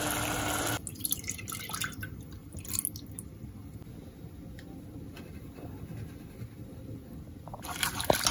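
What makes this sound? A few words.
whisk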